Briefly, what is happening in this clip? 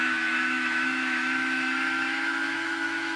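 Motor whine of the Avios MiG-17 model jet's retractable landing gear and sequencing gear doors lowering the gear.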